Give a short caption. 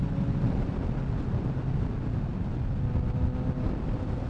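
Motorcycle engine running at highway speed under heavy wind rush, from the rider's seat.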